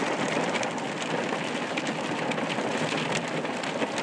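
Heavy rain pelting a car's roof and windows, heard from inside the cabin: a dense, steady patter with many small sharp drop hits.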